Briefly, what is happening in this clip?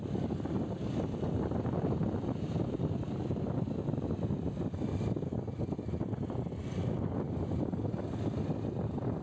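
Honda CG Titan 125 KSE's single-cylinder four-stroke engine running at a steady, even pace while the motorcycle is ridden, recorded from a phone on the handlebars.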